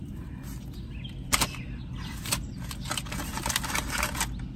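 Paper food wrapper rustling and crinkling as it is handled, with a sharp click about one and a half seconds in, over a steady low hum.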